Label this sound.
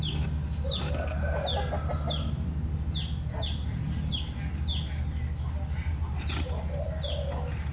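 chicken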